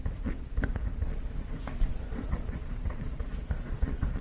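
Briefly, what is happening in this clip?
Pen writing by hand on a paper card: a run of small, irregular scratches and taps from the pen strokes.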